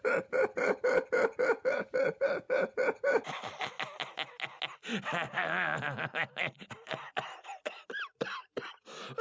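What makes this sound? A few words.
laughter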